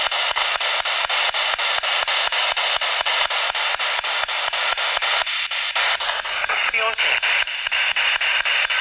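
Spirit box (ghost box) radio scanning through stations: steady static chopped into rapid, even pulses as it sweeps, with a brief snatch of a voice about six and a half seconds in.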